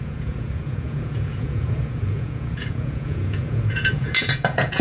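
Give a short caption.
Metal clinks and rattles of an aluminium pressure-cooker lid and small loose parts being handled and fitted.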